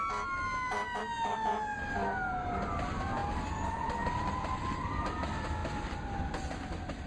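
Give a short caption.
Freight train of tank cars and covered hoppers rolling past.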